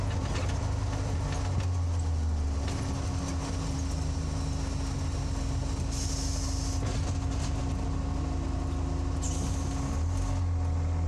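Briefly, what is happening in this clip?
Scania OmniLink CL94UB city bus driving, heard from inside the passenger cabin: a steady diesel engine drone with road and body noise.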